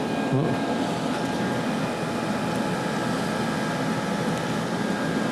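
Diesel heater running at full burn: a steady blower-and-burner rush with faint steady whining tones. A brief low sound about half a second in.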